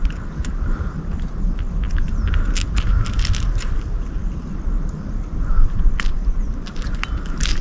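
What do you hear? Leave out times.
Scattered small clicks and rustles of fishing gear being handled: a fish grip and lure worked by hand.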